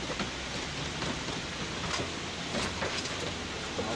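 A few scattered footsteps and light knocks of people walking across a balcony deck, over a steady hiss of outdoor background noise.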